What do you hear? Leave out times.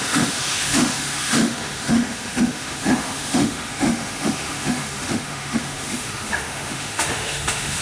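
GNR(I) V class 4-4-0 steam locomotive No.85 Merlin, a three-cylinder compound, working along the line with a steady hiss of steam and slow exhaust beats, rising to a broad swell of noise as it passes close.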